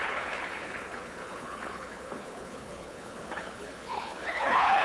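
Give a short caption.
Arena crowd applauding a gymnast's vault.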